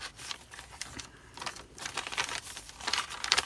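Paper pages of a handmade journal rustling and crinkling as they are turned and handled by hand, in short scattered bursts that grow louder near the end.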